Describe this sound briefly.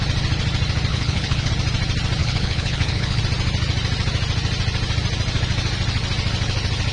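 Sawmill log bandsaw running and cutting through a teak log: a steady low drone from the machine under a constant hiss of the blade in the wood.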